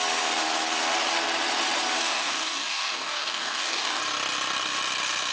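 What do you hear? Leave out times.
Small petrol engine of a walk-behind machine running steadily.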